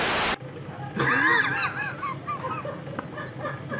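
A brief burst of TV static hiss, cutting off about half a second in, followed by a series of short honking calls, each rising and falling in pitch.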